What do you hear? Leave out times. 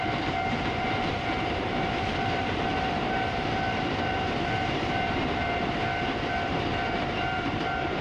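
Japanese level-crossing warning bell ringing steadily while trains pass over the crossing, with wheels clattering on the rails.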